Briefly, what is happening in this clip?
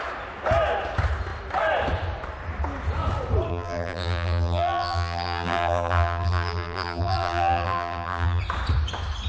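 Indoor volleyball being played: the ball is served and struck again and again in a rally, each hit a sharp smack, with players calling out, all echoing in a large sports hall.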